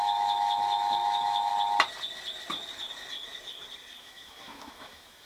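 Old electric motor of a South Bend lathe, fed through a static phase converter, running with a steady hum that sounds normal. About two seconds in, a click and the hum stops at once, leaving a fainter high whir that dies away and a few light knocks.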